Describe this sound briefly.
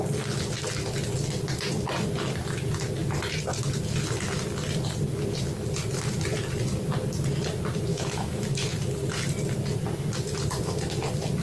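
Soapy hands kneading a lathered Dove bar soap: the thick foam squishes and crackles in faint, quick, irregular clicks.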